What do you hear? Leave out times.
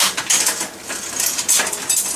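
Mountain bike drivetrain being worked by hand: the rear freewheel ratcheting and the chain and gears clicking as the cranks and rear wheel are turned, with scattered sharp clicks, ending in a run of evenly spaced ticks that slows down.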